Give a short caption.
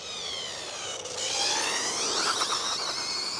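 ARRMA Typhon 6S V5 RC buggy's brushless motor and drivetrain whining at high speed, rising in pitch as it accelerates. It makes several fast passes.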